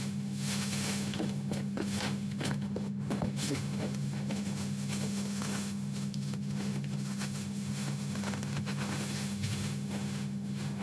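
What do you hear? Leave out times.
Clumps of dry grass and weeds being pulled out by hand, roots tearing and dry stems crackling and rustling in short irregular snaps, over a steady low hum.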